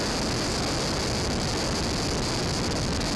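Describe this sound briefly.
Very loud wind rush on a leather-cased camera mounted on a moving Triumph Trophy motorcycle.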